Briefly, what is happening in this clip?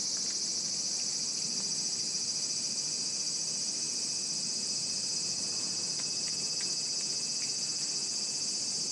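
Steady high-pitched insect chorus, with a few faint small clicks of a cat eating wet canned food off a plate.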